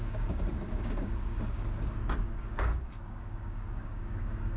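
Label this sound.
bus engine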